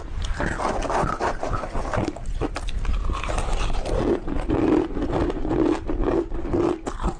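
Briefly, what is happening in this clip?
A person biting and chewing hard chunks of ice close to a clip-on microphone: a rapid, continuous run of sharp cracks and crunches.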